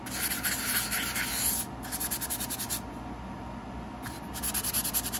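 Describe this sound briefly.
Hand sanding of a cast eco resin (ResinCrete) terrazzo candle holder: rapid rasping strokes of abrasive across the hard cast surface.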